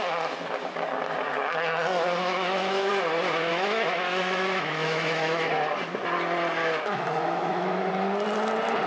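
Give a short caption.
Rally car engines revving hard as the cars pass on a tarmac stage, the pitch climbing through each gear and dropping again and again as they shift and brake for the bends.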